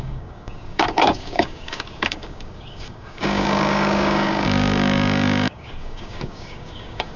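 A few sharp clicks, then a home espresso machine's pump buzzing for about two seconds, turning to a steadier, more even buzz halfway through and cutting off suddenly. Another sharp click comes near the end, followed by a low hum.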